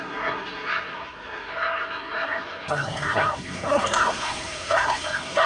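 A flock of snow geese calling: many high, overlapping honks at once. From about three seconds in the calls grow louder, with single honks standing out.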